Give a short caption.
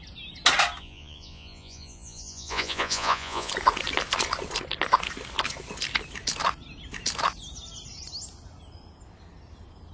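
Wet miniature concrete being poured and scraped out of a small tin bucket.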